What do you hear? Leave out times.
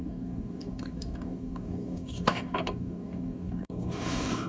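Scattered small clicks and light taps over a steady low hum.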